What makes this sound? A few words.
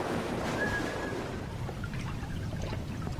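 shotgun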